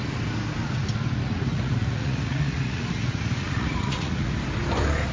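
Steady low rumble of street traffic and vehicle engines, with a few faint clicks.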